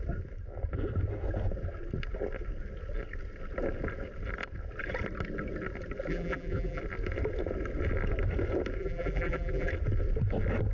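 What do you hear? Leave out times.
Sea water heard through a submerged camera: a muffled low rumble of moving water with a steady hum, cut out for a moment just as the camera goes under, with a few scattered knocks.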